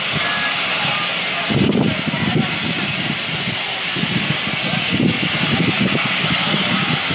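Steady hiss of steam from a Bulleid West Country class steam locomotive, with intermittent nearby voices from about one and a half seconds in.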